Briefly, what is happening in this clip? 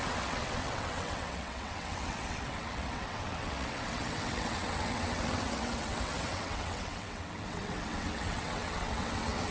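Steady motorway traffic on a wet road: tyre hiss and spray with the low rumble of articulated lorries passing, swelling and easing several times.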